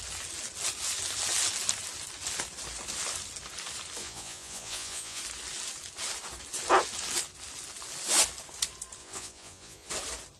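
Bubble wrap crinkling and rustling as a fabric case is slid out of a bubble-wrap sleeve, with a few sharper crackles, the loudest about seven seconds in.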